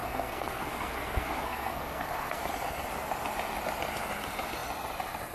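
A steady rushing, rumbling background noise with no clear rhythm.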